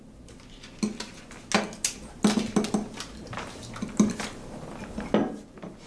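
A wine glass and a stainless-steel shaker clinking and knocking as they are handled on a table: a series of separate sharp taps.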